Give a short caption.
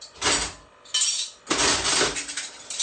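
Metal spoons clinking and clattering against each other as they are handled and sorted, a run of clinks with short pauses between.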